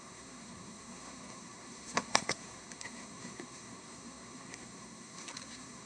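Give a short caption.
Plastic tackle box compartments and lures being handled.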